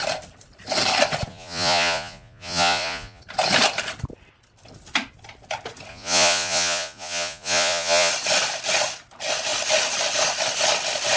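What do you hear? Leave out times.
Wood being sanded by hand.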